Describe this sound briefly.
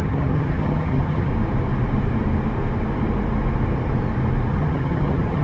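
Cabin noise inside a moving 2014 Volkswagen Passat 1.8T, with its turbocharged four-cylinder engine: a steady low engine hum over tyre and road noise.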